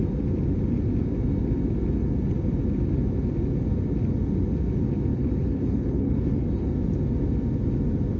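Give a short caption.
Airliner cabin noise in flight: a steady, unchanging drone of engines and rushing air, heavy in the low end.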